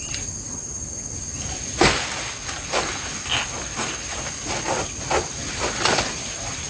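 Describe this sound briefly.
Dry banana leaves rustling and crackling as a banana plant is pulled at to get a ripe bunch down.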